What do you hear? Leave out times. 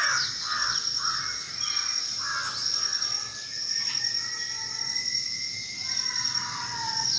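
Several birds calling.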